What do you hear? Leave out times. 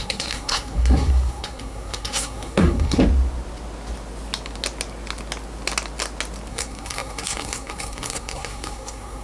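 Plastic stick packets of instant coffee crinkling and being torn open, a run of short crackles.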